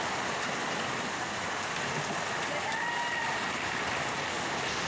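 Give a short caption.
Heavy rain pouring steadily onto a waterlogged street, a dense even hiss.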